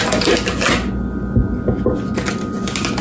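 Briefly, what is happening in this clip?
Stick of butter being unwrapped from its paper wrapper and set into a glass measuring cup: bursts of paper rustling and crinkling with scattered light taps and clicks.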